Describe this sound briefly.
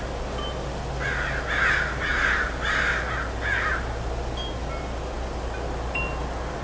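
Scattered high chime tones, with two spells of harsh, repeated bird calls.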